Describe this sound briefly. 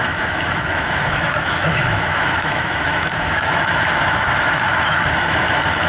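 Skis hissing over snow on a downhill run, with wind buffeting the camera's microphone.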